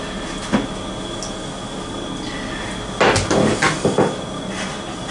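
A plastic enclosure lid being handled and taken off, with a few light clicks and then a sharper clatter of plastic knocks about three seconds in, as a small dish is put into the tank.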